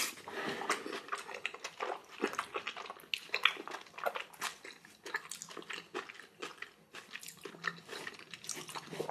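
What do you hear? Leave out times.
Close-miked eating: jajangmyeon noodles slurped in four or five long slurps, between dense chewing and crunching of spicy kimchi.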